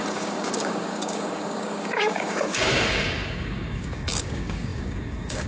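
A short pitched animal call that rises and falls, about one and a half seconds in, followed by a sharp click; faint scattered ticks around it.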